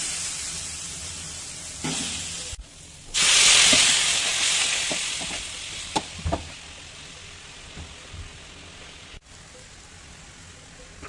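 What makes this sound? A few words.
frying food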